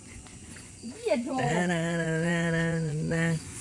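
A man's voice holding one long, steady drawn-out call for about two seconds, starting a little over a second in.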